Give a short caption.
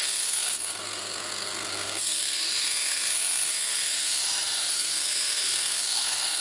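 Belt grinder driven by a bench-grinder motor, running while steel is ground on its abrasive belt: a steady motor hum under a loud, hissing grind.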